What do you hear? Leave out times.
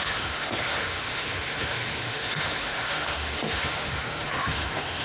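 Chicken, onions and tomatoes sizzling in a metal pan while a spatula stirs them, scraping and knocking against the pan now and then.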